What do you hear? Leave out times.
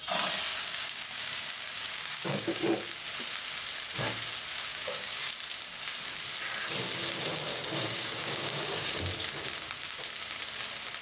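Shredded cabbage sizzling in a hot frying pan.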